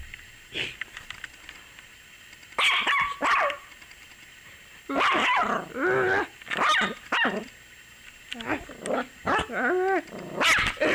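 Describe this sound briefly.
A 21-week-old Yorkshire terrier puppy barking and yipping in high, short calls, in about five volleys separated by brief pauses.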